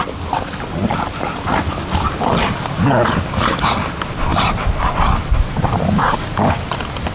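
Two dogs play-wrestling: a run of short, rough dog vocal noises and scuffles, irregular and several a second.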